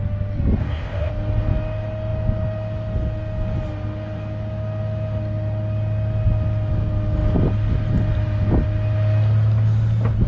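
Tractor's diesel engine running steadily as its front loader pushes rubble along a stone heap, with a steady whine over the engine that dips in pitch near the end. A few sharp knocks of stone stand out.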